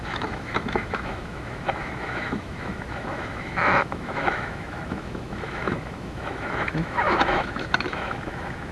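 Small waves slapping against a plastic kayak's hull: a steady watery hiss with several short splashes a second or two apart.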